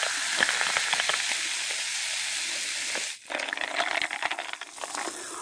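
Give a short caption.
Schweppes bitter lemon poured from a can into a glass jar: a long, steady fizzing pour whose pitch rises as the jar fills, tailing off into fizzing.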